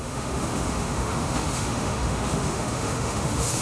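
Butter sizzling in a hot stainless sauté pan on a gas range, over a steady low rumble. Near the end a louder, sharper sizzle starts as the cut stems of bok choy and tatsoi go into the pan. The pan is a little too hot, and the butter is starting to brown.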